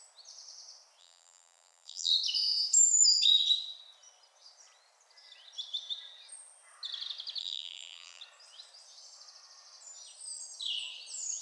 Soundscapes > Nature
A recording from Hopwas woods. edited using RX11.